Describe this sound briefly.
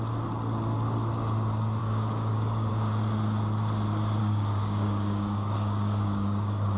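Kawasaki jet ski engine idling steadily.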